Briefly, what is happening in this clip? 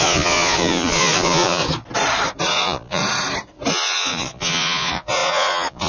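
Cordless drill boring holes through a sheet-metal chassis panel, the bit grinding through the metal with a wavering high scrape.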